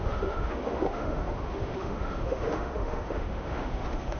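Wind rumbling on the microphone, with a faint whistle that comes and goes from a tight fishing line while a big fish is reeled in; the line whistle is the sign of a tight line with a fish on.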